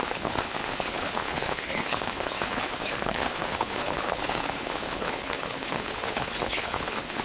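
Steady monsoon rain falling on foliage and ground: a dense, even patter of many small drops.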